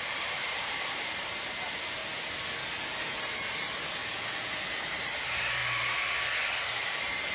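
Handheld angle grinder running, its disc grinding into the plastic base of an electric rice cooker to free the fastenings. A steady high whine that dips briefly about five and a half seconds in, then comes back.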